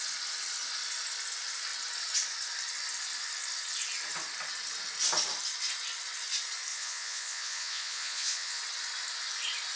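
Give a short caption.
Aerosol shaving cream spraying from the can in one long steady hiss, with a few short sputters as the foam spits out.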